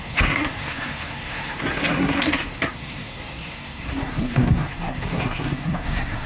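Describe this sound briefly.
Kitchen tap running into a stainless steel sink while mushrooms are rinsed under it by hand, with occasional knocks and clatter of handling in the sink.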